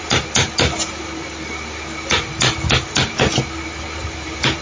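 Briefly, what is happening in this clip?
A hammer striking in quick runs of several blows, with short pauses between the runs, over a faint steady hum.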